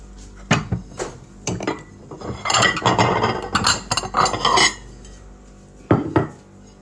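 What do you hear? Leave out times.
White ceramic plates and bowls being set down and stacked on a wooden table, clinking against each other.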